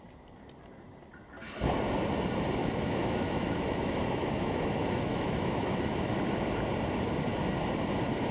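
Hot air balloon's propane burner firing in one long burn. It comes on abruptly about two seconds in as a steady, loud rush and holds there.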